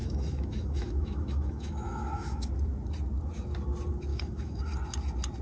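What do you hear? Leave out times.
Metal seal pick scraping and clicking inside a spark plug tube, worked down the side of a coil-pack boot that is stuck fast to the spark plug, over a low steady rumble. Many short irregular scrapes and ticks.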